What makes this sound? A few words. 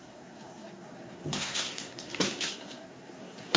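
clatter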